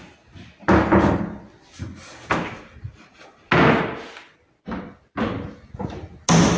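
Built-in wardrobe cupboard doors being swung shut one after another, each closing with a sudden knock. There are about six in all, the loudest nearly four seconds in and near the end.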